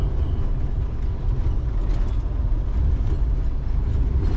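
Scania K410 double-decker bus driving at speed, heard from inside its cabin: a steady low rumble of engine and road noise, with a few faint rattles.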